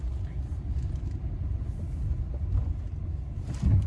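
Steady low rumble of engine and road noise inside the cabin of a moving Hyundai Venue turbo iMT, whose engine is a 1.0-litre three-cylinder turbo petrol. A short thump comes near the end.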